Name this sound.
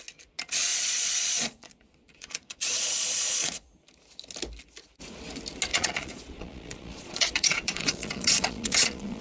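electric ratchet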